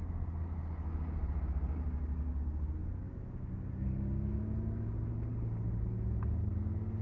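Ferrari California's V8 engine running hard on track, heard from the open-top cabin. It eases off briefly about three seconds in, then its pitch climbs steadily as the car accelerates.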